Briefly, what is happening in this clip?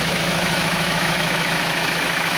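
Off-road vehicle engine running steadily with a constant low hum.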